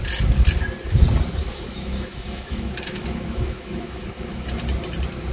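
Small metal and plastic parts of a vacuum cleaner motor clicking and rattling as they are handled and fitted together by hand. The clicks come in scattered groups, with a quick run of fine ticks about four and a half seconds in.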